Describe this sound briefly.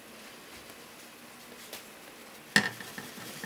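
Hands handling a bare graphics card board and working old thermal paste off its GPU chip.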